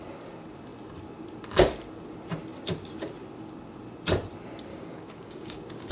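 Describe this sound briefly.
Kitchen knife cutting the breastbone and cartilage out of a raw spatchcocked chicken on a wooden cutting board: about half a dozen sharp clicks and snaps at uneven intervals, with fainter ones between.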